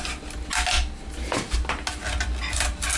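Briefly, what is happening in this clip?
Handling noise from dismantling a transistor radio's front: a string of small clicks, taps and scrapes as the decorative trim strips are worked off and the grille panel is freed.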